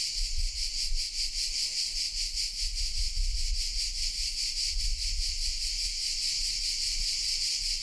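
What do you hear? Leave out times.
Cicada chorus.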